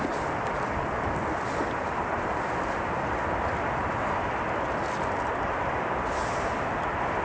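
Airbus A380's four jet engines running as the airliner rolls along the runway: a steady, loud rush of engine noise with a faint steady whine.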